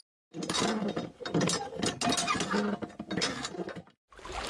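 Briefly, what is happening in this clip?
Handmade miniature hand water pump worked by its lever, rattling and clicking in irregular strokes.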